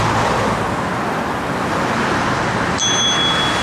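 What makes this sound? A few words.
traffic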